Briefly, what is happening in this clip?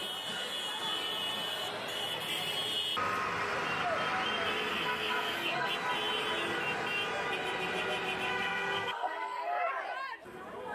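Car horns sounding in long steady blasts, several at once, over crowd voices.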